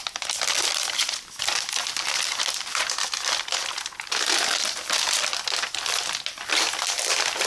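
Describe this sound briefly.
Clear PEVA plastic shower curtain liner crinkling as hands unfold and handle it: a dense crackle of thin plastic sheeting that eases off briefly a few times.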